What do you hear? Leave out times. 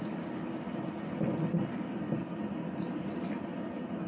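A spatula knocks and scrapes against a nonstick frying pan as sardines in tomato sauce are stirred.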